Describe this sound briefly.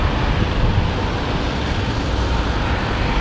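City street traffic noise: a steady rumble of passing vehicles.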